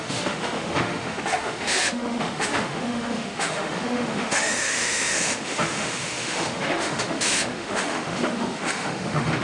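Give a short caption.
Factory conveyor line with pneumatic cylinders: several bursts of compressed-air hiss and many sharp clacks as the actuators fire and wooden parts knock along the belt, over steady machine noise.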